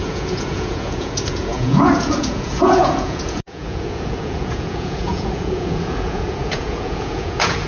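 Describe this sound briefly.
Steady hiss of rain falling on a ship's open deck.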